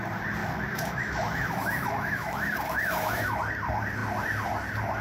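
Police car siren wailing up and down quickly, about three rises and falls a second, fading out near the end.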